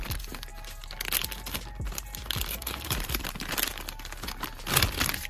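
A plastic parts bag crinkling and rustling in irregular crackles as it is handled and opened by hand.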